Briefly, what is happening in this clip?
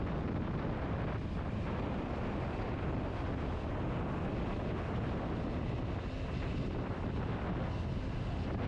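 Steady, loud wind noise buffeting the microphone of a camera on a motorcycle cruising at road speed, with the bike's running noise mixed in underneath.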